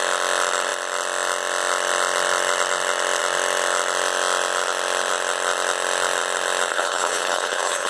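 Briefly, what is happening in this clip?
Homemade vibrating seeder running: a steady electric buzz as it shakes seeds down its plastic trough.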